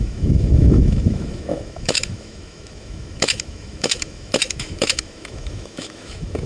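Airsoft pistol firing: about six sharp cracks between one and a half and four and a half seconds in, some in quick pairs. A low rumbling noise comes first, in the opening second and a half.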